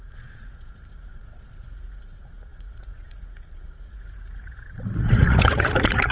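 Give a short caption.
Scuba regulator exhalation.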